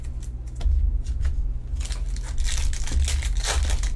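Foil trading-card pack wrapper crinkling and tearing as it is pulled open by hand, a run of sharp crackles that grows loudest in the second half, over low bumps of handling.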